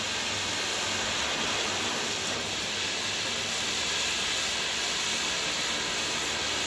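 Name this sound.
propeller plane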